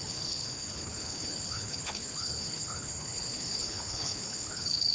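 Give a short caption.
Insects buzzing in a steady high-pitched drone.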